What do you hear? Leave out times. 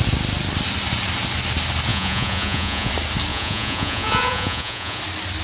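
Sliced onion sizzling in hot oil in a kadai, a steady hiss as it begins to fry.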